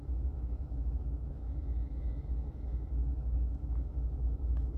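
A low, uneven outdoor rumble with nothing else prominent, with a faint thin high tone briefly in the middle.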